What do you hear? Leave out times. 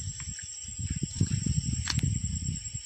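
Several puppies eating from a shared bowl: rapid, irregular chewing and smacking, with a few sharper clicks. A steady high-pitched tone runs underneath.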